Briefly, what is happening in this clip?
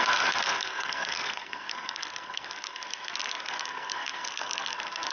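Rain and riding noise picked up by a microphone inside a motorcycle helmet on a slow-moving scooter: a steady hiss with irregular sharp ticks of raindrops striking, and a faint steady high tone underneath.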